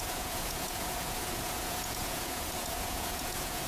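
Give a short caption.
Computer mouse clicks, faint and irregular.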